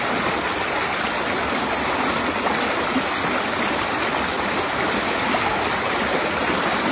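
Shallow rocky forest stream running, a steady, even rush of flowing water.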